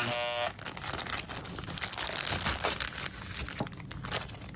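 Clear plastic bag crinkling and rustling as it is handled and opened, with many small crackles. A loud brief buzz in the first half second or so, before the crinkling takes over.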